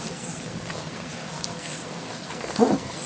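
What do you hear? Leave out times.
Four-week-old Doberman puppies growling in play.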